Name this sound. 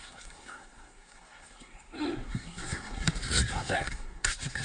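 panting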